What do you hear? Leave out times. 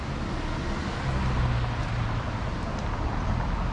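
Road traffic on a busy city avenue: a steady low engine rumble with cars passing close by one after another, each swelling and fading.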